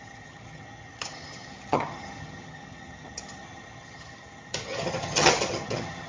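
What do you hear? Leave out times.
Clicks and taps of hands working on an opened laptop: keys pressed and the plastic case and screen panel handled.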